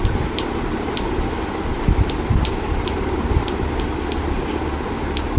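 Kitchen knife slicing shallots on a wooden cutting board: irregular light taps of the blade against the board, with a dull thump near the end, over a steady background hum.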